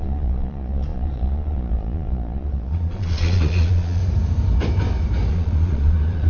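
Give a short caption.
Sleeper car of a moving passenger train heard from inside: a steady low rumble of the running gear on the rails.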